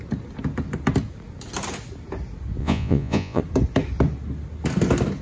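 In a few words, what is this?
transmission parts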